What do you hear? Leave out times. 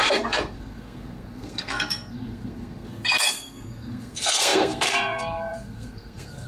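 Irregular metallic clinks and knocks as a circular-saw blade's arbor nut is tightened on a table saw with a wrench and the blade is handled.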